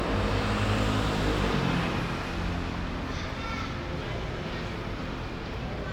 Ascolto il tuo cuore, città. I listen to your heart, city. Several Chapters **SCROLL DOWN FOR ALL RECORDINGS - “La flânerie après trois mois aux temps du COVID19”: Soundwalk
“La flânerie après trois mois aux temps du COVID19”: Soundwalk
Chapter CIII of Ascolto il tuo cuore, città. I listen to your heart, city
Wednesday, June 10th 2020. Walking in the movida district of San Salvario, Turin ninety-two days after (but day thirty-eight of Phase II and day twenty-five of Phase IIB and day nineteen of Phase IIC) of emergency disposition due to the epidemic of COVID19.
Start at 7:31 p.m., end at h. 8:47 p.m. duration of recording 38'23'', full duration 01:15:52 *
As binaural recording is suggested headphones listening.
The entire path is associated with a synchronized GPS track recorded in the (kml, gpx, kmz) files downloadable here:
This soundwalk follows in similar steps to exactly three months earlier, Tuesday, March 10, the first soundtrack of this series of recordings. I did the same route with a de-synchronization between the published audio and the time of the geotrack because:
Piemonte, Italia, June 2020